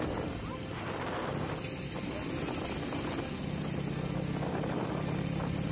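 Motorcycle engine running while riding, with wind rushing over the microphone; the engine's low steady hum becomes stronger about three and a half seconds in.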